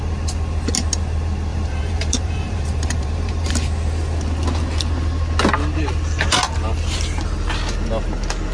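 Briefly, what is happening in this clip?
A steady low mechanical hum, like a running vehicle engine, with a few scattered sharp metallic clinks of hand tools.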